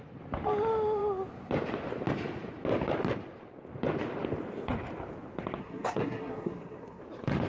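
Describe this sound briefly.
Aerial fireworks shells bursting: a string of sharp bangs and crackles at irregular intervals.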